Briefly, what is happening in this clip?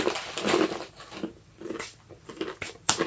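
Chewing and crunching a mouthful of Takis rolled tortilla chips close to the microphone.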